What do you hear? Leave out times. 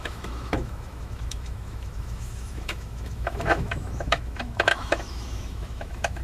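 Scattered light metallic clicks and taps of timing cover bolts being handled and started by hand.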